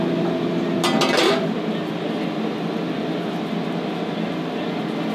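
Steady hum of kitchen ventilation, with a short clatter of dishes about a second in.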